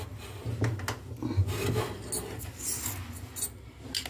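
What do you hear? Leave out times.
A screwdriver backing out a small screw on a washing machine's wire terminal, with rubbing and scraping against metal and plastic and light metallic clicks of the screw and ring lug.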